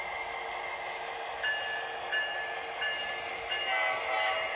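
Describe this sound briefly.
HO scale model diesel locomotive's sound decoder playing a diesel engine drone with several horn blasts, some short and some long, through the model's small speaker.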